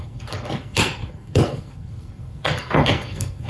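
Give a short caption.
Irregular clicks, clinks and rustles of a macaw climbing on a hanging rope toy, its beak and feet working the metal chain and hook the toy hangs from.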